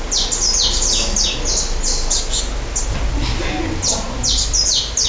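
Saffron finches calling: many short, high chirps, each sliding downward, in quick clusters that pause briefly about halfway through.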